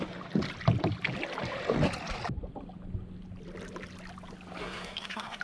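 Water splashing and sloshing around a tarpon's head held in the sea beside a paddleboard as the fish is towed to revive it, in irregular splashes. About halfway the sound turns muffled and duller, as if the camera dips to the water line.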